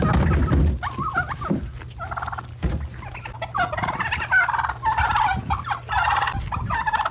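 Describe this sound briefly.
Turkeys gobbling again and again in rapid rattling bursts, over the crackle of goats crunching celery stalks.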